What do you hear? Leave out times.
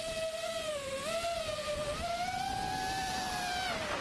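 FPV mini quadcopter's brushless motors and propellers whining in flight, heard from the onboard camera.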